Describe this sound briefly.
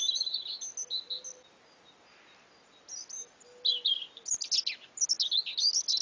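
Two small songbirds singing.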